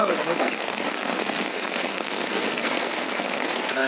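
Steady rain falling on an umbrella held overhead, an even hiss of drops on the canopy.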